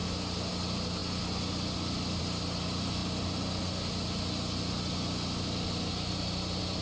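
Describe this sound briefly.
Wood-Mizer LT40 band sawmill sawing a board from a cherry log: the engine runs steadily under load while the band blade hisses through the wood.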